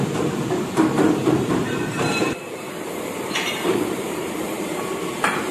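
Workshop machinery running with a dense rumble and clatter, mixed with sharp clanks of mild-steel rim plates being handled. The level drops suddenly about two seconds in, and two sharp metal clanks follow over a steadier machine rumble.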